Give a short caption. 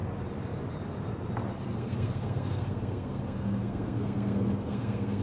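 Purple crayon rubbing and scratching on drawing paper without a break as a background is coloured in, with a few faint clicks in between.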